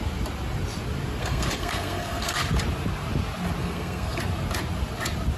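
Canon PIXMA iP2870S inkjet printer starting a print job: clicks and ticks from its paper feed and print-head carriage, with a short motor whir about halfway through. The printer is feeding paper for a test page after its conversion to a continuous ink supply system.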